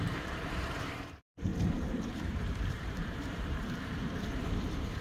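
Steady outdoor noise with wind rumbling on the microphone, cut off by a brief dropout about one and a half seconds in.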